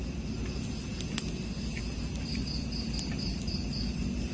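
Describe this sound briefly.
Night insects in forest: a steady high drone.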